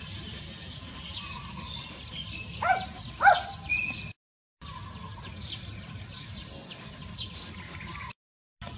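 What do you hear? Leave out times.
Small birds chirping repeatedly over a steady low outdoor background hum, the sound cutting out briefly several times.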